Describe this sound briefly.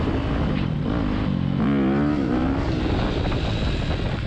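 Dirt bike engine heard from the rider's own bike while riding, its pitch climbing again and again as the throttle is opened and the bike shifts up, over a constant rush of wind on the microphone.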